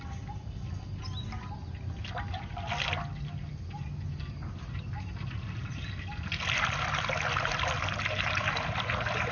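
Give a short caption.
Cooking oil poured into a large wok.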